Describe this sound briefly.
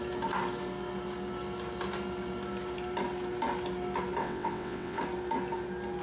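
AMZCHEF horizontal masticating slow juicer running with a steady motor hum while its auger crushes beetroot pressed down the chute.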